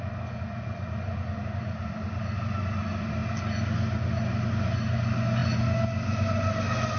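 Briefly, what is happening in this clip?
Diesel-electric freight locomotives led by a GE ES44AC (Union Pacific C45ACCTE) approaching and passing, their engines running steadily and growing louder throughout.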